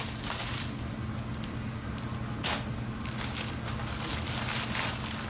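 Clothes and packaging being handled and folded, several short soft rustles, with one sharp click about two and a half seconds in. A low steady hum runs underneath.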